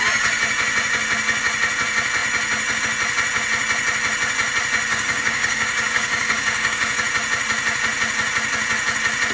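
Two-stroke ATV engine cranked over steadily by its electric starter for about ten seconds, with a motor whine over a fast even pulsing. The engine is being turned over to drive its oil injection pump and test whether the pump primes and pulls oil.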